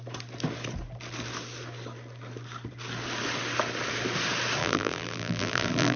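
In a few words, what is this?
cardboard box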